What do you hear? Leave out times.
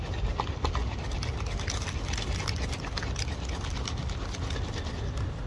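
Small stainless steel Opinel knife slicing vegetables on a chopping board.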